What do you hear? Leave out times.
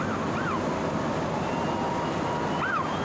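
Emergency-vehicle sirens in a passing convoy, heard over a steady rumble of motorcycles and traffic. The sirens wail in slow sweeps early on.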